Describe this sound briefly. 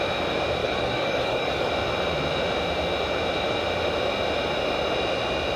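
Hot-air reflow station's blower fan running: a steady airy hiss with a few faint, even high whines over it, as the nozzle blows hot air onto a tantalum capacitor to melt its solder.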